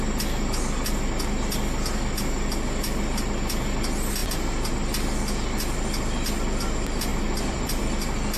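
Vehicle idling, heard from inside the cab: a steady low hum with a faint, regular ticking a few times a second.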